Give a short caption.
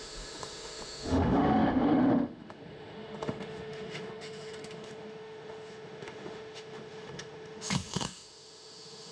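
MIG welder arc crackling steadily as a weld run is laid onto a steel tapered roller-bearing cup.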